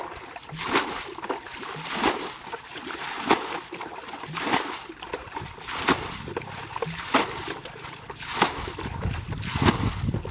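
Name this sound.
bucket bailing water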